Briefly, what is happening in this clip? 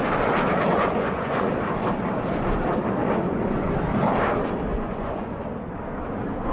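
Jet noise from BAE Hawk T1 jets' Adour turbofan engines flying an aerobatic display overhead.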